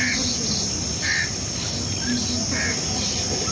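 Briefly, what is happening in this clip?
Insects droning steadily in a high, even band.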